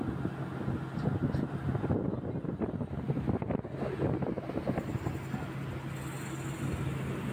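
Heavy drilling-rig machinery running with a steady low hum and irregular rattling over it.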